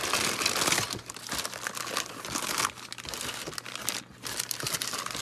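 Clear plastic parts bags of a plastic model car kit crinkling and rustling as they are handled and lifted out of the cardboard kit box, with brief lulls between handfuls.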